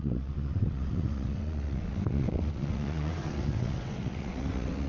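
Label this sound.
road traffic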